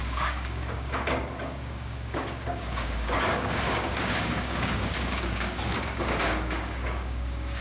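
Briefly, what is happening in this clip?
Excavator's diesel engine running steadily while its demolition grapple rips into the building's front, with repeated cracking, creaking and crashing as framing and debris break and fall.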